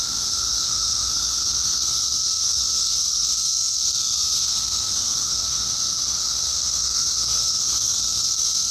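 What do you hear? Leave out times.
Chorus of periodical cicadas (Brood X) in the trees.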